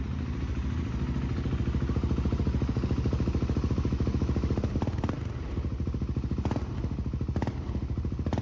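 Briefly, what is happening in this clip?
KTM 690 SMC R's single-cylinder engine idling through a straight-piped FMF 4.1 exhaust with a titanium header and no dB-killer or catalytic converter, shortly after a cold start.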